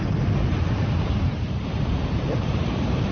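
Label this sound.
ocean surf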